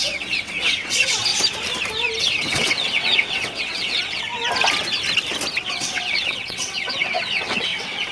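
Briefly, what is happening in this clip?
A flock of young Silkie chickens peeping constantly in quick, high-pitched cheeps.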